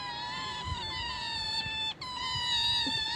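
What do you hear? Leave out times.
Otters squealing as they wrestle.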